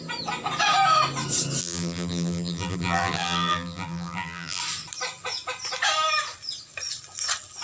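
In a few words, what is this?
chicken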